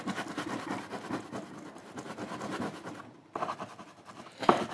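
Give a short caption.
Grey oil pastel stick rubbed in quick back-and-forth strokes over black oil pastel on paper, a soft scratchy scrubbing that blends the black shadows to a lighter grey.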